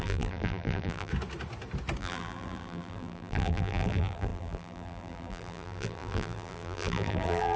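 Carved wooden double door being forced open by hand: rattling and knocking at first, a heavier shove about three and a half seconds in, and a louder push about six and a half seconds in.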